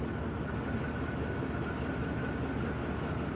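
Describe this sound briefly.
Pakistan Railways ZCU-20 diesel locomotive's Caterpillar diesel engine running steadily as the locomotive inches up to the train's coaches for coupling.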